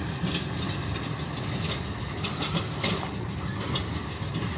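Small narrow-gauge diesel locomotive of a sugar-mill cane railway running as it moves off along the track, a steady low engine rumble with a few faint clicks.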